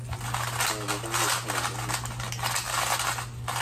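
A speed cube being turned rapidly during a solve: a fast run of plastic clicks and clatter starting about half a second in, over a steady low hum.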